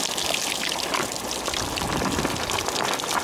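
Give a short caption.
Water streaming and dripping off soaked clothing and gear onto the ice, with light splashes and scattered small clicks.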